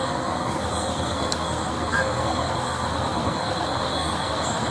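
Woodland outdoor ambience: a steady hiss with a faint high drone and a few short, faint high-pitched chirps.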